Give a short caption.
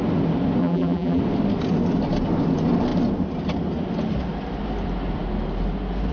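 A six-wheeler 4x4 truck's engine running steadily as it drives.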